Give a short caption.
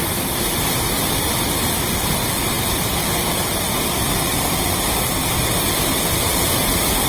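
Water of a waterfall rushing steadily over rocks, a continuous even rush with no breaks.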